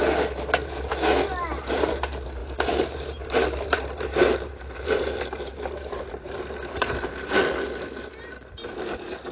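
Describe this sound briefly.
Plastic toy push mower clicking and rattling as it is rolled over patio pavers, with voices in the background.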